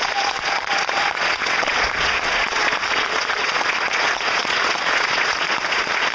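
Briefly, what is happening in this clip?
The last chord of a jazz big band dies away.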